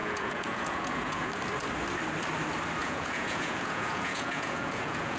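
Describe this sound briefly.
Busy pedestrian ambience: many footsteps clicking on pavement over a steady hum of city traffic.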